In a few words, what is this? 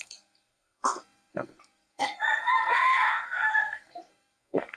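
rooster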